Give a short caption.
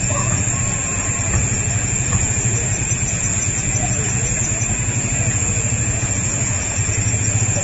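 Night insects calling in chorus: several steady high trills, with one insect's rapid chirping coming in short runs, over a low steady hum.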